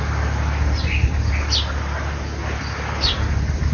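Small birds chirping: short, high, falling chirps repeated at irregular intervals over a low steady rumble.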